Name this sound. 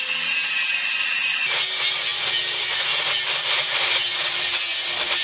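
metal cutting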